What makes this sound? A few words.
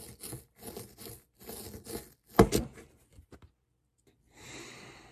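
scraping tool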